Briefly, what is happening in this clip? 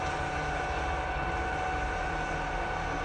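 Ibarmia 1B-35-G pillar drill running free with nothing being drilled: a steady whine from its three-phase motor and spindle drive over a low rumble.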